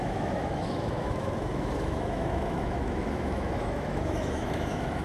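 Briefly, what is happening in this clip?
Go-kart engine running hard, heard from a camera mounted on the kart, its pitch climbing slowly several times as it accelerates and dropping back between, over a heavy rumble of vibration and road noise.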